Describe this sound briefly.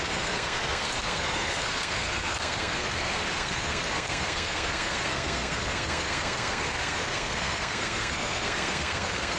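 Steady rain falling on rooftops and wet ground: a continuous even hiss, with a few faint drop taps on top.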